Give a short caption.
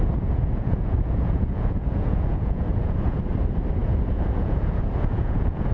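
Steady wind rush over the microphone of a moving motorcycle at road speed, with engine and road noise underneath.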